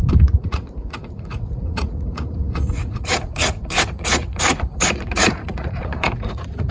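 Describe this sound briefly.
Metal hardware of a Jeep Wrangler soft top being worked by hand.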